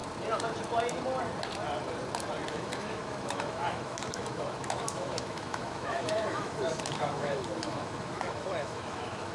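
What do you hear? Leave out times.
Distant chatter of a group of softball players.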